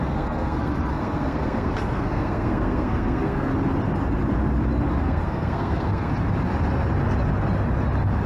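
Steady city street traffic noise, cars driving past on a busy downtown road, picked up by an action camera's built-in microphone.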